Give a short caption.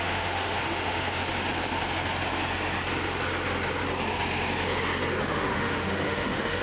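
Malwa maize thresher running steadily while shelling corn cobs: a constant low hum under a dense, even mechanical noise.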